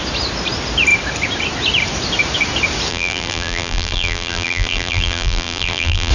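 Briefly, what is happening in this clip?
Small birds chirping in a busy chorus of quick, short calls.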